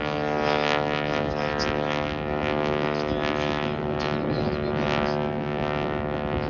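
Piston engine and propeller of a warbird in flight overhead, a steady drone.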